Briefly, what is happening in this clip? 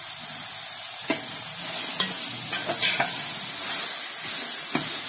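A metal spoon stirring and scraping chicken-and-pea keema in a metal pot as it fries, with irregular clinks and scrapes against the pot over a steady sizzling hiss.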